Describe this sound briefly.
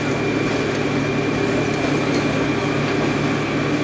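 Interior of a moving diesel railcar: a steady engine drone under the running noise of wheels on rail.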